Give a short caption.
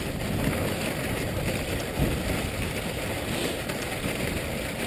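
Steady rushing noise of a wooden dog sled gliding fast over packed snow behind a running dog team.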